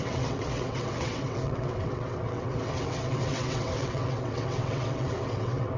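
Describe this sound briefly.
Steady low mechanical hum with an even hiss throughout, like a running fan.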